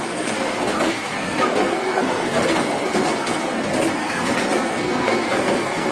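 Bangladesh Railway passenger coaches passing close by at speed: a steady, loud rush of steel wheels on the rails, with faint clicks from the rail joints.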